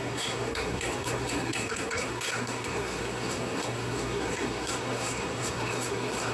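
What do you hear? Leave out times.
Small wire whisk clinking and scraping against a ceramic bowl as yogurt is beaten.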